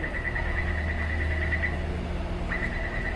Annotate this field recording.
Enter the MRT Station, Sony PCM D50 + Soundman OKM II